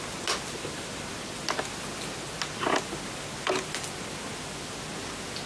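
A handful of faint, scattered clicks and snaps of small rubber loom bands being stretched by hand and pulled over a metal loom hook.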